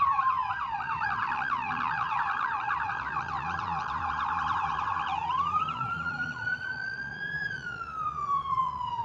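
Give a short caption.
Police sirens. A slow wail rising and falling is overlaid by a fast repeating yelp for the first two-thirds.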